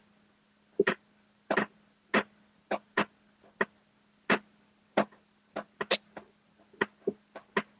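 Dry-erase marker tip clicking and scraping on a whiteboard as a word is written: a faint string of short, irregular clicks, a couple of them close together, over a thin steady hum.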